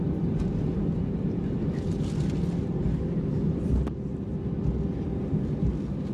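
Cabin noise of an Airbus A320-216 on the runway during landing: a steady rumble and hum from its CFM56-5B engines and the airframe, heard from inside the cabin beside the wing. A single click about three and a half seconds in, after which the noise drops a little.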